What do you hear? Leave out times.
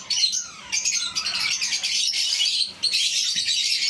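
A crowd of Alexandrine parakeet chicks calling without pause in a dense, shrill chatter, laced with many short falling squawks: the begging calls of hungry chicks at hand-feeding.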